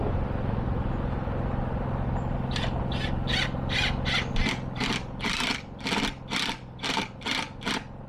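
Screwdriver driving a wood screw through a plastic camera bracket into a tree trunk. About two and a half seconds in, a quick run of short scraping strokes begins, roughly three a second, one with each twist, and stops shortly before the end.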